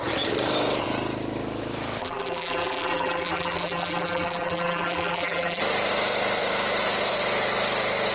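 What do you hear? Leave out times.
A few clicks.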